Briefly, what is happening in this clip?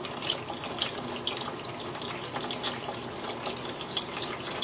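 Thin stream of water running from a kitchen faucet into a stainless steel sink, broken by frequent small irregular splashes and taps as a cat paws at the stream.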